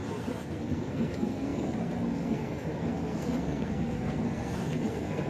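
Steady low rumble of traffic on a busy street, with faint voices underneath.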